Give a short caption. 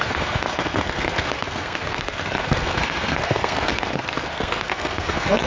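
Heavy rain falling steadily on a tent, with many sharp drop hits.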